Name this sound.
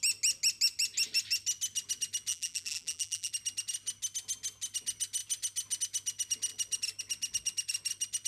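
woodpecker chick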